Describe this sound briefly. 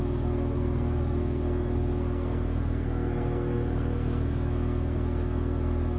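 Cummins QSL9 inline-six marine diesel engine running steadily at low idle, about 800 RPM, under a light load.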